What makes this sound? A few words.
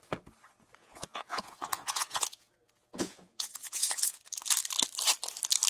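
foil wrapper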